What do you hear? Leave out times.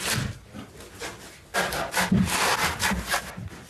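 Steel trowel scraping and knocking against aerated concrete blocks while spreading mortar into the joints.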